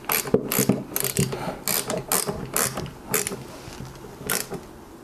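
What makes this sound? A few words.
ratcheting screwdriver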